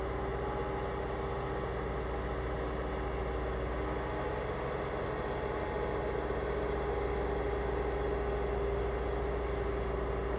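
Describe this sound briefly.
Bobcat T300 compact track loader's diesel engine running steadily under load as the machine lifts and carries a log, with a steady whine over the engine.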